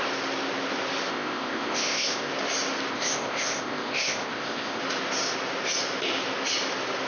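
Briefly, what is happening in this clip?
Quick swishing rustles of a karate student moving through a form, about a dozen short bursts at irregular intervals over a steady hum and hiss.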